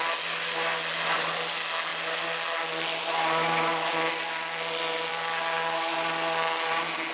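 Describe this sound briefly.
High-pressure water jet from a pressure-washer lance blasting marine growth off a fiberglass boat hull: a loud, steady hiss of spray over an unbroken machine drone.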